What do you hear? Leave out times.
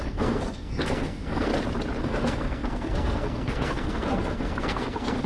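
Mountain bike descending a rough, rocky trail at speed: wind rushing over the microphone, with tyres crunching over loose rocks and the bike rattling and knocking over the bumps.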